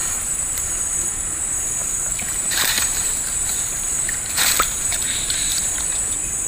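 Steady high-pitched insect chorus, with two brief sharp sounds about three and four and a half seconds in.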